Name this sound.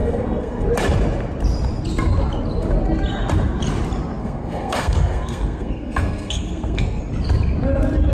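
badminton racket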